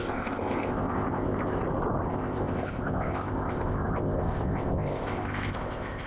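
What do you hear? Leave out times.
Steady rush of seawater and wind buffeting the microphone of a surfer's POV camera.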